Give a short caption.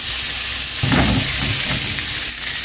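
Sliced pork belly frying in a hot pan.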